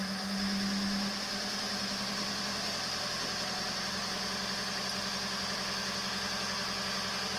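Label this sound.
van engine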